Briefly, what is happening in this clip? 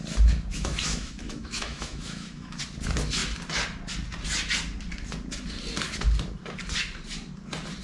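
Kitten purring close up, a steady low rumble, with frequent soft rustles and clicks and several low thumps scattered through.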